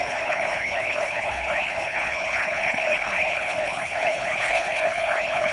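Night chorus of many frogs at a pond: countless short, falling calls overlap into a continuous din, with a faint steady high-pitched whine above it.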